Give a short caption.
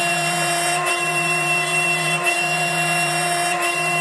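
CNC router spindle running with a steady high whine while its cutter mills a concrete curb mould pattern.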